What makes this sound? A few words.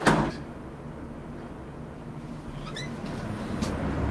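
door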